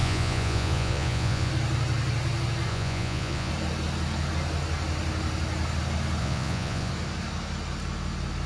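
2012 Ford F-250 Super Duty's 6.7-litre Power Stroke turbo-diesel V8 idling steadily.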